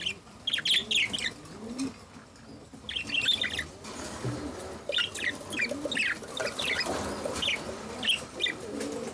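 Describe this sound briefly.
Budgerigars chattering and warbling in rapid clusters of short, high chirps and squeaks, the courtship chatter of breeding budgies.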